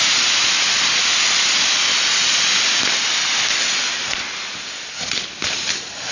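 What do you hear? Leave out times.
Gunpowder firework fountains on a correfoc fire-dragon figure burning, a continuous loud hissing rush.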